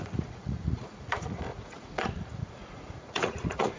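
Handling knocks from the plastic housing of a Mosquito Magnet Patriot Plus being tilted and shifted on a wooden workbench: about five sharp knocks, spaced irregularly, over a low rumble.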